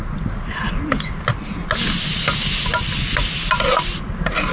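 Irregular sharp clicks and knocks, a few a second, with a steady hiss from about one and a half seconds in until just past four.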